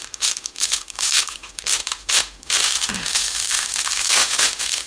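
Clear plastic packaging bag crinkling and rustling in irregular crackles as a silicone mould is pulled out of it and the wrapping is handled.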